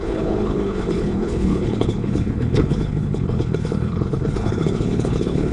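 Yamaha F1ZR's 110 cc two-stroke single-cylinder engine running while the bike is ridden, at fairly steady revs.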